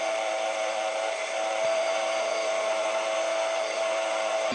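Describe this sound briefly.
Drill-driven sanding disc power-sanding an olive ash bowl as it spins on a wood lathe: a steady motor whine with a high hiss.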